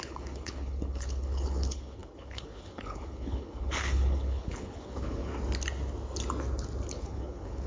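A person chewing and eating close to the microphone: wet mouth smacks and many short clicks over a low rumble, with a louder wet burst about three and a half seconds in as a spoon goes into the mouth.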